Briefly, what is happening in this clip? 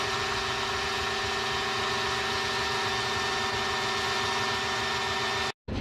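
Railcars colliding in a train crash test.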